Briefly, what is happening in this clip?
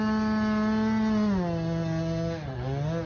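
Remote-control model airplane's motor and propeller running with a buzzing whine.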